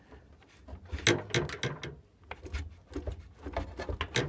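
Irregular clicks, knocks and rattles of metal and plastic parts being worked by hand inside an RV furnace, as the blower motor's retaining clamp is wiggled down past its wiring plug. The sounds start about a second in, and the sharpest knock comes at that point.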